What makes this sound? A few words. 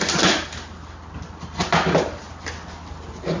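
packing tape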